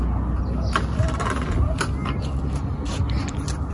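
PVC pipes and plastic fittings being handled and pushed together: a few light clicks and knocks, over a steady low rumble.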